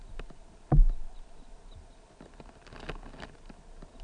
Utena, Lithuania - wind play on the first ice
contact microphones placed on a sheet of first ice